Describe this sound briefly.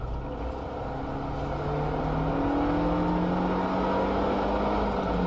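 Renault Mégane RS265's turbocharged four-cylinder engine heard from inside the cabin, pulling hard with its pitch climbing steadily.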